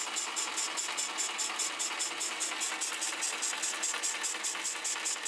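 Old Atlas metal lathe running under power and turning a cast aluminium flywheel, the tool cutting its rim. A steady motor hum sits under a high cutting hiss that pulses evenly about five times a second.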